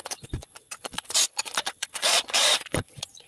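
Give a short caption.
Clicks and rattles of small screws and hard plastic parts being handled.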